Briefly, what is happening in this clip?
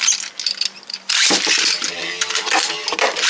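Beyblade spinning tops launched from their ripcord launchers into a plastic stadium.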